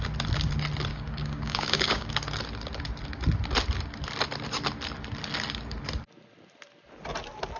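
Clear plastic packaging crinkling and crackling as it is pulled off a mini three-ring binder and its paper refills. The crinkling stops abruptly about six and a half seconds in, leaving only quieter handling.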